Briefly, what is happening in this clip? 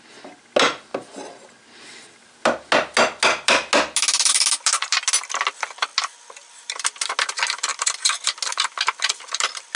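Wooden mallet knocking on the wooden tie piece between the workbench's vise rails to drive it loose: two single blows.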